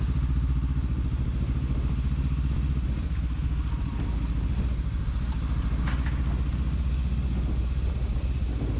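Honda CBR500's parallel-twin engine running steadily at low speed, with no revving. A brief sharp knock comes about five and a half seconds in.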